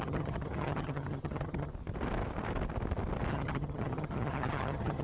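Wind buffeting the microphone and the rush of water and spray as an inflatable boat speeds through the waves.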